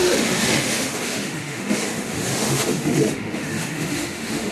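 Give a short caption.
Several 1:32-scale Slot.it slot cars racing laps on a routed track with copper rails: a continuous rasping, whirring noise of their small electric motors, gears and tyres, with voices over it.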